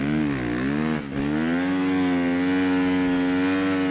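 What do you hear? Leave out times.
Snowbike engine (a dirt bike fitted with a snow track kit) running hard, its pitch rising and falling with the throttle.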